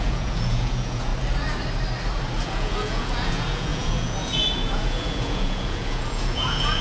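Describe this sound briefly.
Steady low rumble of busy road traffic, with the chatter of pedestrians walking past mixed in and a few short high-pitched chirps.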